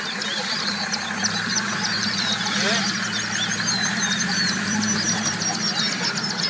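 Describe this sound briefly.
Several wild birds singing: rapid high chirps and whistles.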